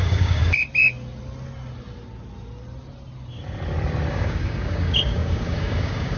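Low rumble of idling motorcycles and street traffic, with two short high whistle blasts about half a second in. The rumble drops for a few seconds, then returns.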